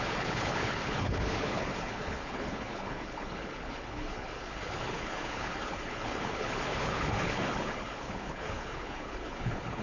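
Sea waves washing onto the beach, a steady hiss that swells twice, with a short low thump about a second in.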